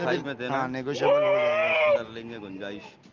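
Kota goat bleating: one drawn-out, wavering bleat lasting about a second, starting about a second in.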